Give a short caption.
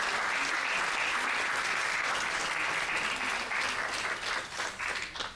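Audience applauding.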